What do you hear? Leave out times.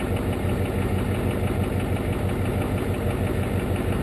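The Ford F-250's 7.3-litre IDI V8 diesel engine running steadily as the truck crawls along a dirt trail, heard from outside at the front fender.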